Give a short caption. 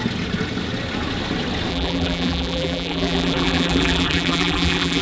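Steady hum of a live-seafood tank's pump with water rushing into the tank, and faint market voices in the background.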